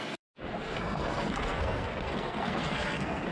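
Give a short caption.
Small waves washing onto a sandy beach.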